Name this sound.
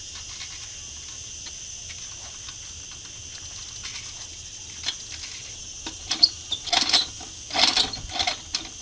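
bench vise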